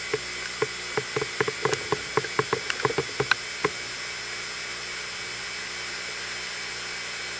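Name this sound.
wind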